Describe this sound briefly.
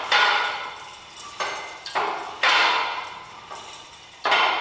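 Metal weight-stack plates of a cable lat pulldown machine clanking on each rep.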